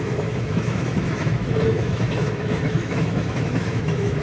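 Freight train tank cars rolling past with a steady rumble and wheels clicking over the rail joints, and a faint tone that comes and goes.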